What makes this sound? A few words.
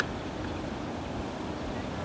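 ambient noise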